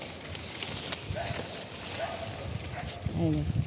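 Leafy branches of a potted tree being handled and pushed aside, rustling and knocking irregularly close to the microphone. A brief voice sounds near the end.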